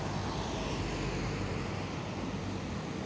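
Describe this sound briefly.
Road traffic on a highway: cars and trucks going by one after another, each swelling and fading as it passes, over a steady low engine rumble.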